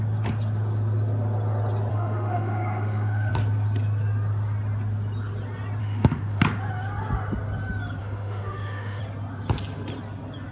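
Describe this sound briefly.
Footballs being kicked and saved in a shot-stopping drill.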